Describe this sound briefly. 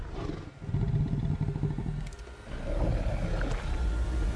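Large film creature growling deeply in three long stretches, with two short breaks in between.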